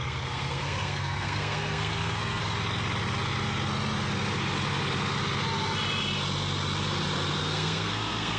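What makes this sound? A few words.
tractor engine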